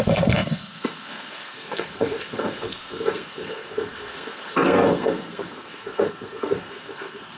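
Clicks and clattering knocks from hands handling an air rifle's moderator and barrel end while it is unscrewed, then one louder knock about four and a half seconds in, with faint irregular ticking in between.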